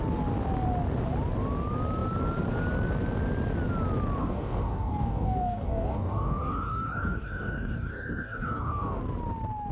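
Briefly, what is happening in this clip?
Steady loud rush of wind and road noise.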